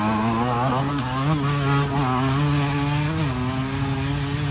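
Beta 125 RR two-stroke dirt bike engine riding off at a steady high pitch, with a few small throttle blips.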